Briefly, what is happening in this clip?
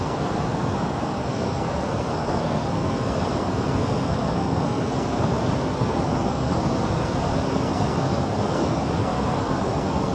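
Steady rush of wind and road noise from a vehicle travelling at constant speed, with a faint low hum held steady underneath.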